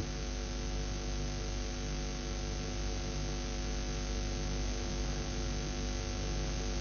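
Steady electrical mains hum with a constant hiss, a stack of even unchanging tones from the microphone and sound system.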